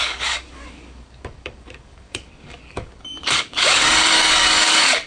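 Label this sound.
cordless drill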